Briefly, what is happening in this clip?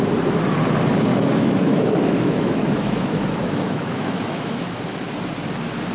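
A car driving past.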